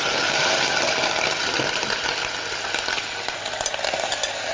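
Shallots sizzling in a hot pot just after a splash of white wine and vinegar has gone in. The hiss fades slowly as the liquid cooks off, with a few sharp clicks of a utensil against the pot.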